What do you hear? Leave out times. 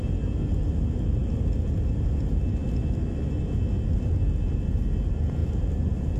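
Jet airliner engines at takeoff thrust, heard from inside the cabin: a loud, steady rumble as the plane rolls down the runway and lifts off.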